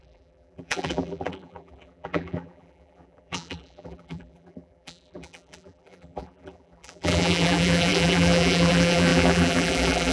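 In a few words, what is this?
power tool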